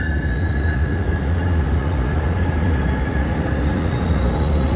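Amtrak passenger train with two diesel locomotives passing at speed: a steady loud rumble of engines and wheels on the rails.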